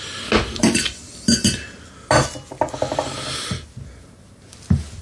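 Clinks and knocks of a stainless steel funnel and saucepan against a glass jar as it is topped up with brine, the loudest knock about two seconds in, followed by about a second of hiss and a last knock near the end.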